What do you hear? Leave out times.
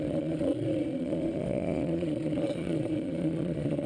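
Sport ATV's engine running hard while riding on sand, its pitch rising and falling over and over as the throttle is worked.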